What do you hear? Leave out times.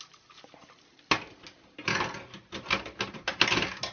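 A metal computer power supply being handled and fitted into a steel desktop case: a quick click.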